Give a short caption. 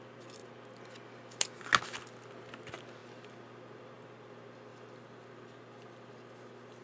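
Paper and craft tools handled on a tabletop.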